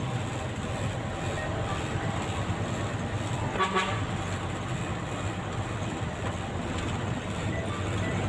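Fuso tractor head's 10DC11 diesel engine running steadily, heard inside the cab while cruising in fourth high of its 10-speed transmission. About four seconds in, a horn toots twice in quick succession and is the loudest sound.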